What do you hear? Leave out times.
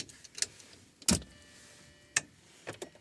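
Cockpit switches clicking one after another on a Beechcraft King Air 90's panel.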